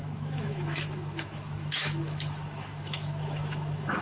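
Scattered small clicks and handling noises from hands working on the analyzer's equipment, with one sharper click about two seconds in, over a steady low hum.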